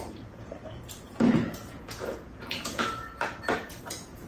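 Tableware sounds during a meal: a few short knocks and clinks of spoons and ceramic bowls on the table, the loudest about one and a half seconds in, one with a brief ring.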